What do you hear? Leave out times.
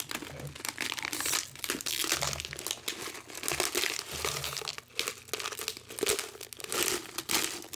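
Ice being chewed.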